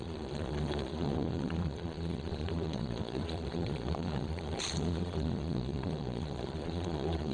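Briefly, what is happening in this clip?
Mountain bike ridden fast on a dirt forest trail, heard from a camera mounted on the bike or rider: a steady low rumble of wind on the microphone and tyres on dirt, with the bike rattling and scattered sharp clicks and knocks as it hits bumps and roots.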